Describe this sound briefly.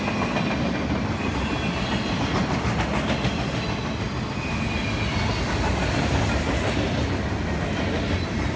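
A long CSX mixed freight train's cars rolling past steadily: a continuous rumble of wheels on rail with clickety-clack over the rail joints.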